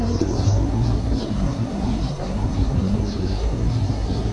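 Small birds chirping in short repeated calls over a steady low hum.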